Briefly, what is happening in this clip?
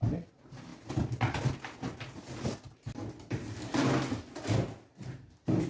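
Irregular knocks, scrapes and rustles of a large cardboard box being handled on a tiled floor and its cardboard being opened, with short quiet gaps between.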